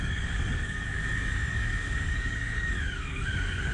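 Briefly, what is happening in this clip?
Triumph three-cylinder motorcycle engine running at low road speed, heard from the rider's camera with a steady low rumble.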